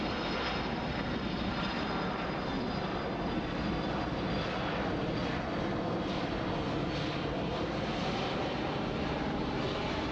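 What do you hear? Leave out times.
Boeing 767-300 twin-jet airliner flying low on landing approach: a steady, loud jet engine rumble with whining engine tones.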